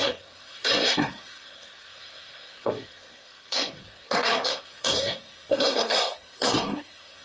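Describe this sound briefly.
A metal spoon scraping and clanking against a metal karahi as sliced onions are stirred while they fry to light brown in ghee.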